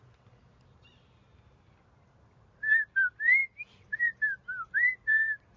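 A person whistling a short phrase of about nine clear notes, some sliding up and some down, starting about two and a half seconds in.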